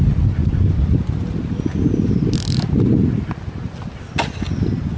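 Metal mammoty (long-handled digging hoe) chopping into and dragging through dry, loose soil, giving a rough crunching scrape, with a sharp knock a little over four seconds in.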